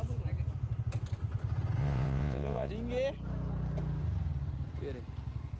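Small scooter/motorcycle engine idling with a fast, even putter, then revving up about two seconds in as it pulls away and easing back about two seconds later. A voice calls out over the engine in the middle.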